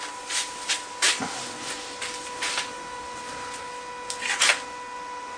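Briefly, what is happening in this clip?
Workshop handling noises: a scattering of light clicks and knocks, about a dozen.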